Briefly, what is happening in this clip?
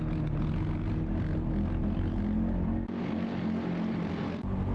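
CFMoto CForce ATV single-cylinder engine running as it is ridden over grass, its pitch rising and falling with the throttle. The sound changes abruptly several times where the shots cut.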